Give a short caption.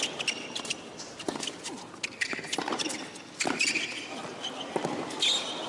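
Tennis rally on a hard court.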